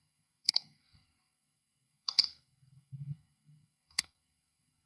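Four faint, sharp computer mouse clicks spaced a second or two apart, some of them double, with a soft low bump between the last two.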